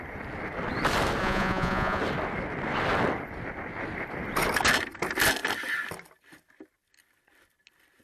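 Wind rushing over a model rocket's onboard camera microphone as the rocket comes down. About four and a half seconds in, a cluster of knocks and rustles as it hits the ground and settles in grass, then only a few faint ticks.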